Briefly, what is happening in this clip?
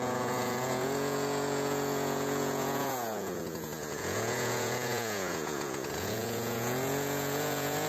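Chainsaw cutting through fallen trees. The engine runs at high revs, and its pitch sags and recovers as the chain works through the wood.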